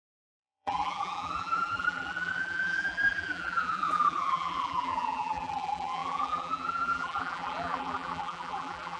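Ambulance siren in a slow wail, rising, falling and rising again. About two-thirds of the way through it switches to a fast yelp. It starts about half a second in and cuts off abruptly near the end.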